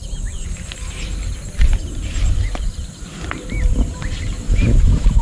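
Birds calling in short, arching chirps, mixed with the low thumps and rustle of footsteps pushing through scrubby vegetation.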